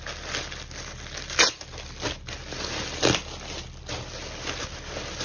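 Pink plastic mailer bag being pulled open and crinkled as a plastic-wrapped garment is drawn out of it. The rustling has a few sharper, louder crackles, about one and a half seconds in and again about three seconds in.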